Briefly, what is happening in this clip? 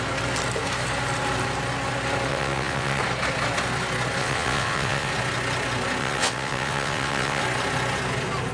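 New Holland TX65 Plus combine harvester's diesel engine running steadily at idle.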